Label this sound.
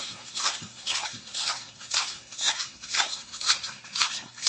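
tubewell pipe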